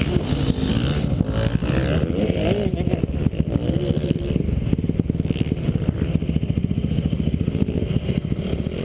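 Motocross dirt bike engine running close by, its revs rising and falling.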